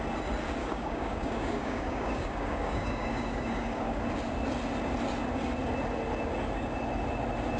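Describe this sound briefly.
An Iarnród Éireann 201 class diesel-electric locomotive runs slowly along the platform road and passes close by, its engine running steadily and getting gradually louder as it draws near.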